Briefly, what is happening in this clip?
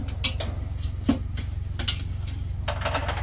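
Metal strainer and utensil clinking and knocking against a cooking pot as boiled potatoes are scooped out and drained.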